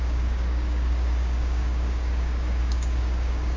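Two quick computer-mouse clicks close together about two and a half seconds in, over a steady low hum.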